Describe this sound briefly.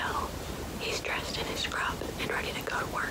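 A woman whispering quietly, in short phrases with pauses between them.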